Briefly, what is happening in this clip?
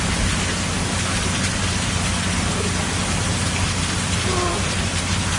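A steady hiss with a low hum underneath.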